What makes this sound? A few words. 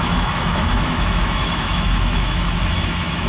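background rumble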